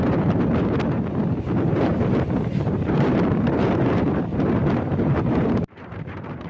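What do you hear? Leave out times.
Running noise of a passenger train heard from an open coach doorway: steady rumble, wheel-on-rail clatter and wind on the microphone.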